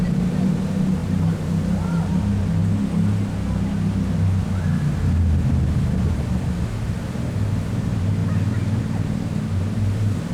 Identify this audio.
Soundscapes > Urban
AMBUrbn Large square and fountain with people in the evening, Malmö, Sweden
Recorded 19:18 13/05/25 A summer evening at the large square “Stora Torget”, where people walk past or sit on benches. Some kids make noise, and bicyclists bike over a manhole cover. There’s a fountain streaming nearby. There’s also a few seagulls and doves calling, as well as the urban ambience. Zoom H5 recorder, track length cut otherwise unedited.